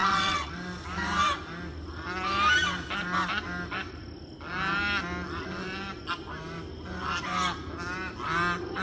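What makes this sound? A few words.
goose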